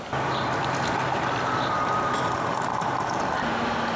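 Water boiling, a steady hiss of bubbling liquid with a faint low hum underneath.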